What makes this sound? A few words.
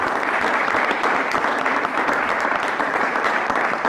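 applause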